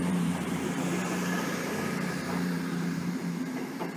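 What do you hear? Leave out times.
CrossCountry diesel train running past the platform: engine drone and wheel rumble.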